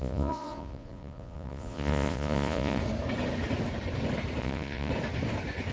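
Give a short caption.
Approaching electric express train.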